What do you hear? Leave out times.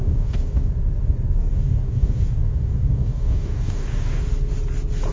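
Steady low rumble and hum inside a Skoda Karoq's cabin.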